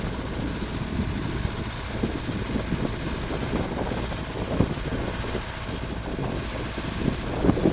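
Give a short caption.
International Harvester tractor's diesel engine running steadily under load as it pulls a plough through stubble.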